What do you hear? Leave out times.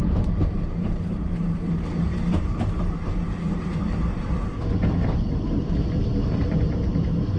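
Narrow-gauge heritage railway train running along the track, heard from the rear carriage: a steady rumble of wheels on rails with scattered sharp clicks of wheels over rail joints.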